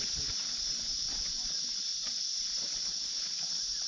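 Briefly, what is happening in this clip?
Steady, high-pitched insect chorus droning without a break.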